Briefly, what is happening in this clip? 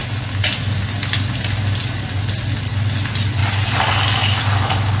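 Bread rolls with banana filling sizzling in shallow oil in a frying pan, a steady hiss with scattered crackles and pops.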